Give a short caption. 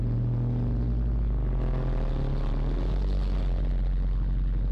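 Race car engine idling steadily with the car stopped after a spin, while other race cars drive past.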